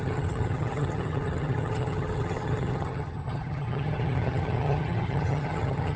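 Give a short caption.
Gas golf cart's small engine running at a steady speed as the cart drives along, a constant low hum.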